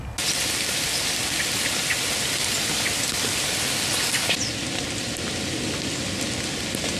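Steady rain falling, with the odd louder drop clicking close by; it starts abruptly under a second in.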